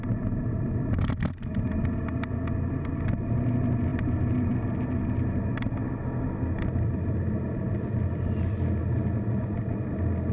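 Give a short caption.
Touring motorcycle engine running steadily at road speed, heard from the saddle with wind rushing past the fairing.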